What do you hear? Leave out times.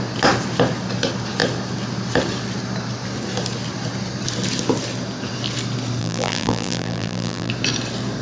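Wooden chopsticks tossing shredded carrot with its dressing in a glass mixing bowl.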